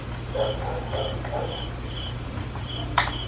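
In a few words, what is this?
insect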